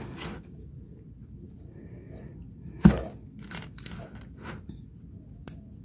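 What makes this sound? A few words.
packaging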